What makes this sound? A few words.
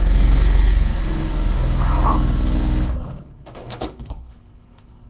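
sewing machine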